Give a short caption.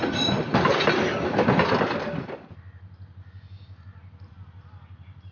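Bangladesh Railway Lalmoni Express passenger coaches running past close by: a loud, dense clatter of wheels over rail joints with high metallic squealing.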